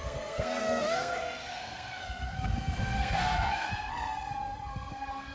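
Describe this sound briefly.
Small FPV quadcopter's motors and propellers buzzing as it flies.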